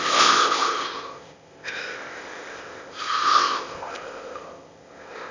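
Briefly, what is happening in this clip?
Heavy breathing.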